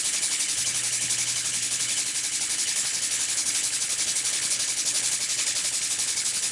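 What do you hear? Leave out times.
Shop press pump running with a steady, fast mechanical chatter as the ram forces a new wheel bearing onto a 1964 Lincoln Continental rear axle shaft.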